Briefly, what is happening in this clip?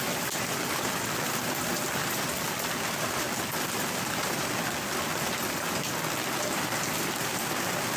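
Steady hiss of light rain, with a few faint ticks scattered through it.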